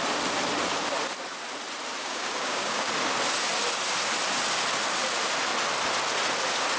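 Water spray and spinning wash brushes of an Autobase tunnel car wash, hitting the car in a steady rushing hiss heard from inside the car. It dips briefly about one and a half seconds in, then builds back up.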